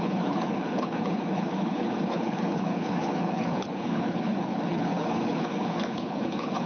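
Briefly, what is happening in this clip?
Steady mechanical drone, with a few light clicks and scrapes of hand tools as a caster is worked on the underside of a wooden cabinet.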